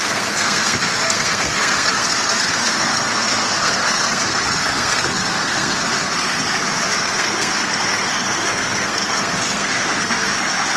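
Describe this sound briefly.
Vardhman thresher machine running steadily while green plants are fed through it: a dense, continuous clatter of stalks and leaves being threshed.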